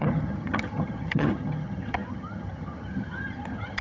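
Fireworks shells bursting in the distance: a loud bang about a quarter second in, followed by several more sharp reports spread over the next few seconds.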